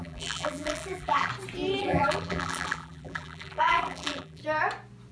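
A young child's voice in several short, unclear phrases, the loudest about three and a half seconds in.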